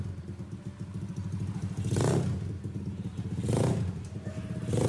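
Yamaha Mio scooter's single-cylinder four-stroke engine, freshly bored up to 58 mm, running steadily, with the throttle blipped three times so that each rev rises and falls back within about half a second.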